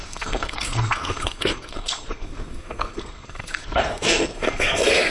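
Close-miked eating: irregular biting and chewing on stewed head meat and gristle, with sharp wet clicks. The chewing gets denser and louder about four seconds in.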